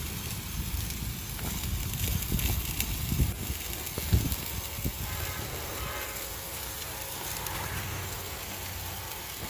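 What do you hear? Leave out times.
A tomahawk steak sizzling on grill grates, a steady crackle with small pops as fat drips and spits, over a low rumble.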